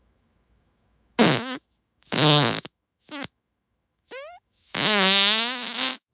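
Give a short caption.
A series of human farts, about six in all, with silence between them.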